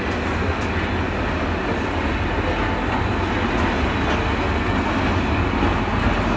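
Freight train of loaded steel-coil wagons rolling past: a steady rumble of wheels on the rails.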